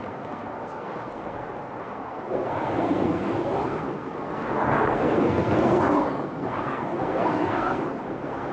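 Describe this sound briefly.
A hand rubbing and smoothing a cotton bedspread.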